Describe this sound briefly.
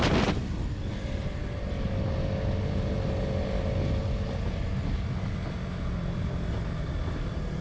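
Heavy wind rushing over the microphone on a motorcycle at highway speed, over the faint steady hum of the engine cruising.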